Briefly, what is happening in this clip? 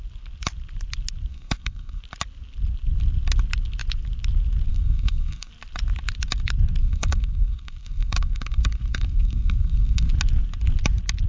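Wind buffeting the camera microphone: a loud low rumble that rises and falls with the gusts, with frequent sharp crackles through it.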